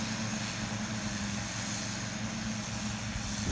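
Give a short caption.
Ride-on lawn mower's engine running steadily while mowing grass.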